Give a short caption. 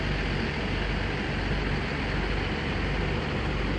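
Diesel engine of a semi-truck tractor running steadily at low speed while it backs a double-trailer road train.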